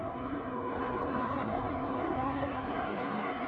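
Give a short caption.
Boeing 777-200ER jetliner on final approach, its jet engines growing steadily louder as it nears.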